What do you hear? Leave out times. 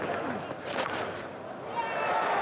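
Cricket ground crowd murmuring.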